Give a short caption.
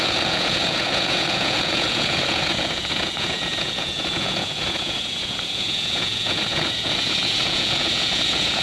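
Motorcycle engine running with wind and road noise while riding, rising and falling in level.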